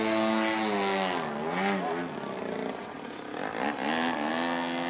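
Desert Aircraft DA-120 twin-cylinder two-stroke gasoline engine of a giant-scale RC Extra 300SHP in flight. It runs steadily, then about a second in the pitch swoops down and back up. It dips again and rises near four seconds before settling steady, as the throttle changes through aerobatic maneuvers.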